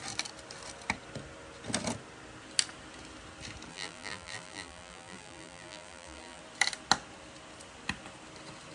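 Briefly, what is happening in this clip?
Scattered small metallic clicks, taps and clinks as a rusty GTX 1060 graphics card is taken apart by hand with a small screwdriver, its heatsink and bracket knocking against the board.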